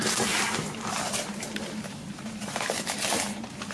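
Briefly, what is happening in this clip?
Clear plastic shrink-wrap film crinkling and rustling as a vinyl record sleeve is pulled out of it, with scattered sharp crackles.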